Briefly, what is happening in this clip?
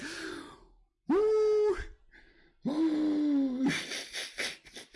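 A man's voice gives two long, drawn-out shouted calls.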